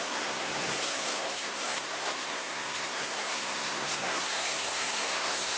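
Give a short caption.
Water rushing and splashing out of a burst underground water main, a loud steady torrent as it surges up through the yard and floods it.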